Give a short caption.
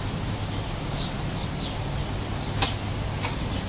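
Outdoor ambience.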